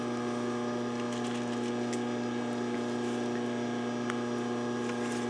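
Steady electrical mains hum, a buzzy drone with many even overtones, under a few faint ticks from fabric and pins being handled.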